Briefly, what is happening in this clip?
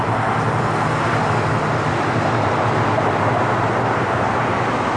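Distant Boeing 747's four jet engines at takeoff thrust during the takeoff roll: a steady, even rush of noise with a faint low hum underneath.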